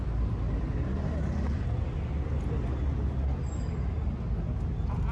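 Steady low rumble of street traffic, with voices talking in the background.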